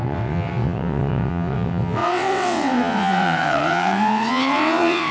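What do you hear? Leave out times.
Drift cars' engines revving hard, the pitch climbing and dropping again and again as the cars slide, over the hiss and squeal of spinning tyres.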